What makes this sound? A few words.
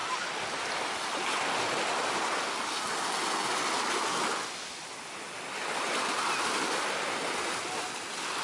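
ocean waves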